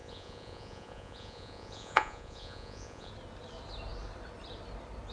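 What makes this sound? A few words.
knock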